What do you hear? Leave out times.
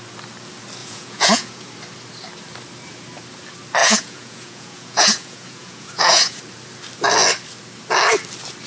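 Pit bull puppy panting in quick runs of breaths.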